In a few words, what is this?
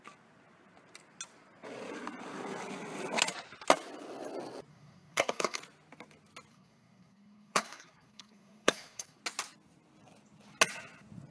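skateboard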